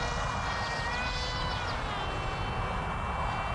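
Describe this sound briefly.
Electric motor and propeller of an RCPowers F-22 V5 foam RC plane whining in flight.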